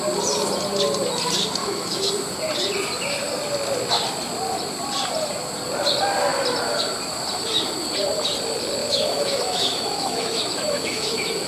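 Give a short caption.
Several birds calling: a busy run of low wavering or cooing notes with short high chirps scattered throughout, over a steady high-pitched hum.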